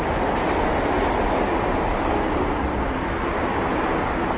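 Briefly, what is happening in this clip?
City street traffic at a signalised intersection: a steady wash of car engines and tyre noise. Late on, an engine note rises as cars pull away through the junction.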